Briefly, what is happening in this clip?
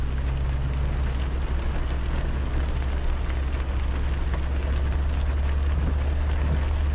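Rain striking a moving car.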